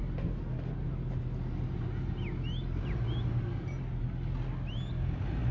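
Steady low engine drone from nearby motor traffic or machinery, with a few short bird chirps over it in the middle.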